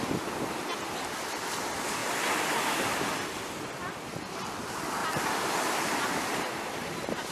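Small ocean waves breaking and washing up a sandy beach, the surf swelling louder twice, with wind buffeting the microphone.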